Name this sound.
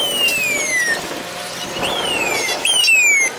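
siren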